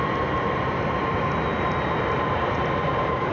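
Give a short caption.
Airbus A340-300 on final approach, its four CFM56 turbofans heard from afar as a steady jet rumble.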